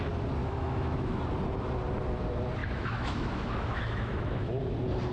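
Steady wind buffeting on the microphone of a moving motorcycle, with the bike's engine running underneath as a faint steady tone.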